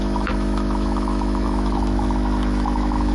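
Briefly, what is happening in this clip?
DeLonghi espresso machine's vibratory pump running steadily as it pushes water through the coffee to pull an espresso shot.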